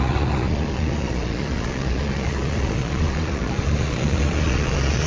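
Street traffic: a steady low rumble of vehicle engines and tyres, with no single distinct event.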